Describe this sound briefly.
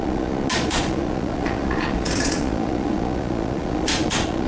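Hand ratchet turning bolts on an engine being fitted with its oil scavenge pumps.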